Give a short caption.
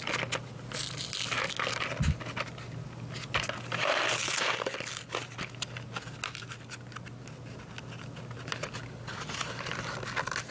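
Candy packaging handled close up: a cardboard candy box and its crinkly wrapper being opened.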